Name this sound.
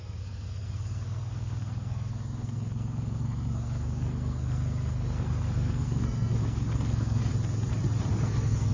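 engine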